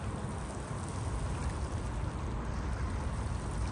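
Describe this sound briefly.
Mediterranean sea waves washing onto Konyaaltı's pebble beach.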